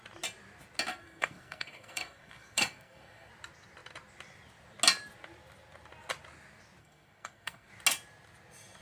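Scattered clicks and taps of a screwdriver working the small screws out of a microwave oven's circuit board and plastic control panel. Sharper knocks come about two and a half, five and eight seconds in.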